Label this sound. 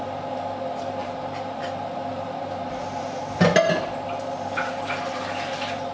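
dishes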